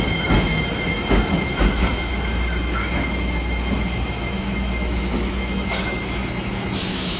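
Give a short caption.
Shin-Keisei N800 electric train pulling into a platform and braking to a stop. Its Toyo Denki IGBT VVVF inverter gives a tone that falls in pitch as it slows, and the wheels clack over the rail joints. A steady high whine follows.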